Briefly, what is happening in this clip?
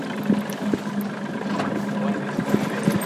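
Motor of an aluminium boat running steadily with an even hum, with water noise and scattered short knocks.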